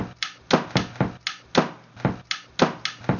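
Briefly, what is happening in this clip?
Record played back through hi-fi speakers.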